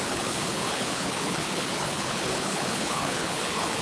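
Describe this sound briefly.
Large waterfall cascading over boulders close by: a steady, loud rushing of falling water that does not change.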